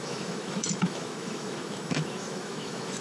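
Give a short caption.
Honey bees buzzing steadily from an open hive, with occasional sharp clicks and knocks of wooden hive boxes and frames being handled.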